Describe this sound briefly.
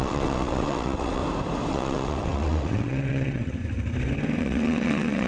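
GM LS3 V8 of an RCR Ferrari 330 P4 replica running under way.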